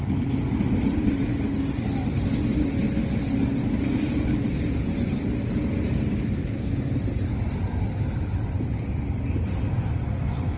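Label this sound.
freight train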